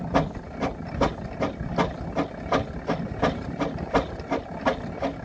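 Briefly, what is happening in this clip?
Steam ploughing engine running steadily, its exhaust and motion making a rapid, even beat that goes on without a break.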